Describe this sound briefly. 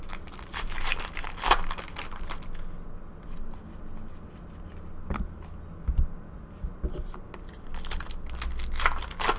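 Trading card packs being torn open and the cards handled: wrapper crinkling and tearing, and cards sliding and flicking against each other. It comes in a run of rustles.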